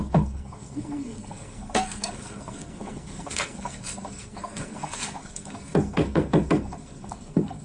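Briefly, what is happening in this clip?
Ceramic wall tiles being tapped into their mortar bed with a trowel: short clusters of quick light knocks, with single knocks in between.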